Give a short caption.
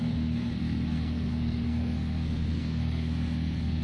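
Industrial microwave sterilization machine running: a loud, steady electrical and mechanical hum over a low rumble.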